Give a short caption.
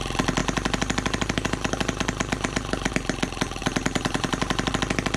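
Eachine ET5 miniature single-cylinder OHV four-stroke petrol engine running fast with a rapid firing beat, freshly started and still being tuned at its carburettor fuel screw.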